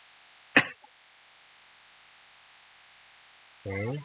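A single short cough from a man, about a second in, over a faint steady hiss of room noise.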